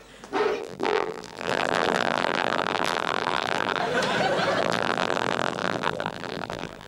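A few short dog barks played from a tape recording. About one and a half seconds in, a studio audience starts laughing and keeps it up for about five seconds before it fades.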